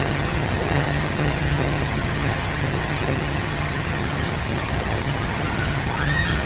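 Steady background hiss with a few soft low knocks in the first two seconds. About six seconds in, a baby monkey gives one short high squeak that rises and falls.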